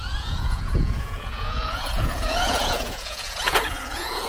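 Brushless motor and drivetrain of a Traxxas Rustler 4x4 VXL RC stadium truck whining, the pitch rising and falling as the throttle is worked. A low rumble runs under it, with a thump about a second in.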